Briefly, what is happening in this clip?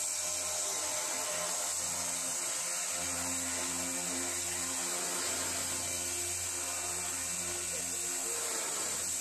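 Pressure washer running steadily, its motor humming under the loud hiss of the water jet striking a wire dog crate and the wooden deck.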